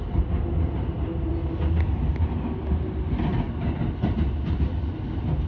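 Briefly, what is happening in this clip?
Running noise of a commuter train heard from inside the car.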